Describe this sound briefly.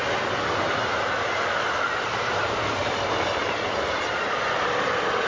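Freight train of double-deck car-transporter wagons rolling past.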